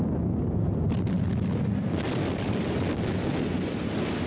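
Deep, continuous rumble of a structure collapsing in an explosive controlled demolition, with a few sharp cracks about a second in and again between two and three seconds in.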